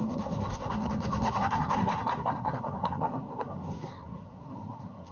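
Water-based felt-tip marker scratching across paper in rapid short strokes as an area is filled in with colour. The strokes are busiest about one and a half seconds in and thin out over the last couple of seconds.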